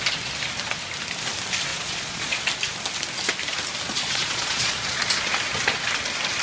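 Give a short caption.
Hailstones and heavy rain pelting down in a dense, steady patter, with many sharp ticks of stones striking.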